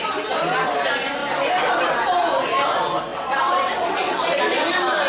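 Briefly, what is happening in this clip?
Crowd chatter: many people talking at once.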